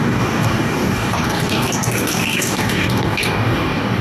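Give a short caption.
Chicken gravy trickling and dripping through a plastic mesh strainer into a steel pot, faint, with scattered small splashes and light taps.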